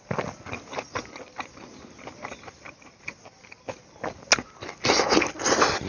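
Close-up eating sounds: wet chewing and lip smacks as a mouthful of rice and pork is eaten by hand, with one sharp click about four seconds in and two longer, louder stretches of chewing near the end.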